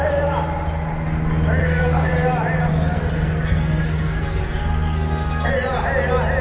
Eversten Holz, Oldenburg - kids marathon starting
hundreds of school kids start running, heard within the forest
(Sony PCM D50, Primo EM172)
Oldenburg, Germany